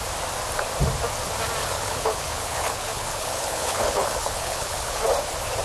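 A steady hiss with a low rumble beneath it and a few scattered soft clicks.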